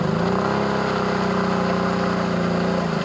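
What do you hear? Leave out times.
ATV engine revving up and down over and over as the quad churns through deep pond water.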